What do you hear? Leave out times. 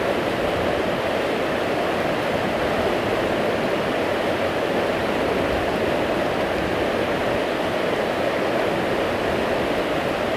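River rapids rushing: a steady, unbroken wash of water.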